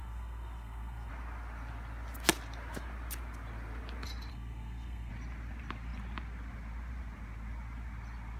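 Tennis balls being hit and bouncing on a hard court: scattered sharp knocks, one much louder than the rest about two and a half seconds in, over a steady low rumble.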